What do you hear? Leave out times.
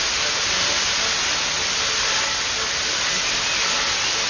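Floodwater cascading down stone steps.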